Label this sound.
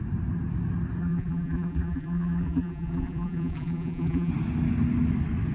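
traffic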